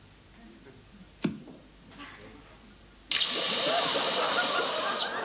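A single sharp knock, then about halfway through a sudden loud rush of splashing, gushing water that holds for about two seconds and then eases off.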